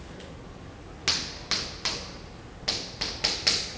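A stick of chalk tapping against a chalkboard, about seven sharp taps in two groups over the second half, as numbers are written.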